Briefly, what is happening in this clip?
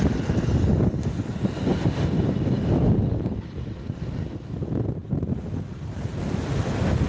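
Wind rushing over the microphone of a moving motorcycle, with the bike's engine running underneath.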